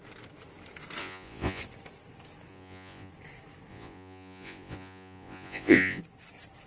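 Paper and card being handled and shuffled on a table, with quiet rustling and one sharp knock about one and a half seconds in. Near the end come two short throat noises from the person handling them, which he excuses himself for just afterwards.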